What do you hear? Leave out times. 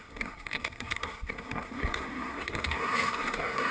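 KTM dirt bike engine revving up and falling back again and again as it is ridden hard, heard from the rider's helmet camera, with many short knocks and rattles from the rough ground.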